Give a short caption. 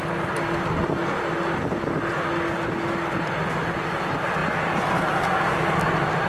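Airbus A380's four jet engines running.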